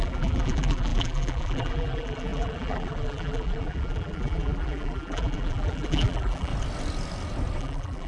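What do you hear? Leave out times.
Steady low rumble of wind buffeting the microphone while moving along a brick-paved street, with a faint steady hum underneath.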